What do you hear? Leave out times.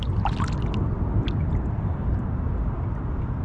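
Shallow water splashing and sloshing as a released largemouth bass kicks away from the angler's hand.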